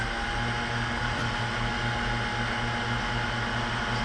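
JJRC X1 quadcopter's four brushless motors idling just after arming, propellers turning on the ground: a steady electric hum and whine that holds one pitch.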